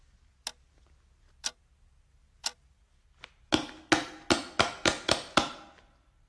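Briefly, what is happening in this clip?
A series of sharp knocks.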